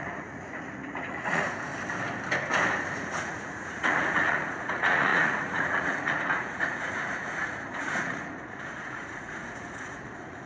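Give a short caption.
Demolition of a brick building by a tracked excavator: its diesel engine runs steadily under repeated bursts of crunching and clattering as masonry and debris are torn and dropped.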